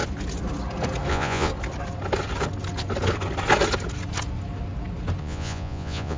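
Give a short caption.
Capri Sun foil drink pouches crinkling and clicking as they are handled and set into a plastic bin in a fridge. Under them runs a steady low rumble from construction work.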